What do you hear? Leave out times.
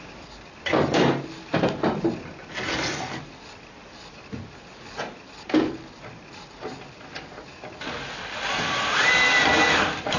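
Cordless drill working at a sanding block's metal swivel bracket.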